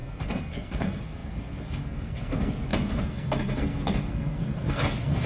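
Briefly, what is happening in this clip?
A freight train hauled by a Softronic Transmontana electric locomotive passes slowly at close range.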